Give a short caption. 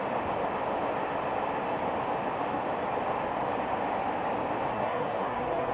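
Cabin running noise of a Nagoya Municipal Subway 3050-series train travelling between stations: a loud, steady rumble of wheels on rail and running gear, with a faint high whine above it.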